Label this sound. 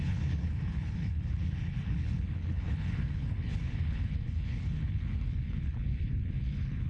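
aircraft engine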